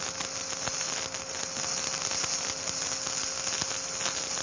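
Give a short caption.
Stick (shielded metal arc) welding with a 7018 electrode on the cap pass.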